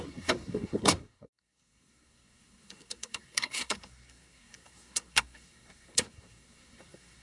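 A few sharp knocks and bangs over a rough rumble, then, after a cut, a car key being worked in the ignition: scattered clicks over a faint steady hum inside the car.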